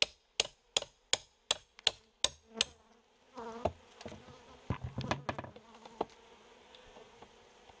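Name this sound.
pry bar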